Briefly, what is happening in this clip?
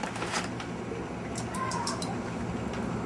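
Small, uneven clicks of airsoft BBs being thumbed one by one into the metal magazine of a WE Colt 1911 gas blowback pistol.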